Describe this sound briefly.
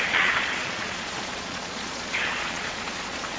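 Steady rain on a surface.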